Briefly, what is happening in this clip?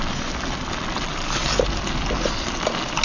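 Shrimp cooking in liquid in a pan on a camping gas stove.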